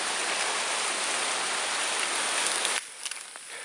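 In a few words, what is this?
water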